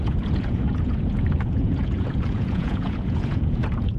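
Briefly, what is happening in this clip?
Canoe being paddled on open estuary water.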